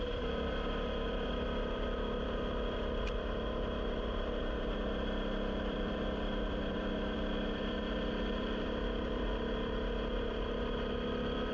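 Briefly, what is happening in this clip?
Air-cooled 1200cc VW flat-four of a Formula Vee race car running hard at racing speed, heard onboard over wind and road noise.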